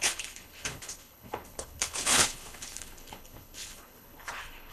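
Foil wrapper of a Bowman Inception trading-card pack being handled and opened: scattered crinkles and rustles of the foil and cards, with the loudest crinkling burst a little over two seconds in.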